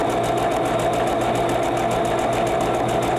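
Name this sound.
sewing machine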